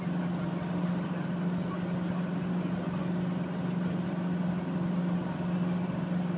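Steady drone of a vehicle driving at constant motorway speed, engine and tyre noise with an unchanging low hum.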